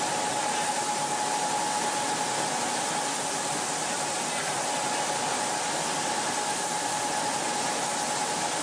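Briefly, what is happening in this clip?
Steady, loud rushing hiss of a fluorocarbon spray-coating booth at work, its reciprocator-mounted spray guns atomising coating onto the hanging profiles, with a steady whine running through it.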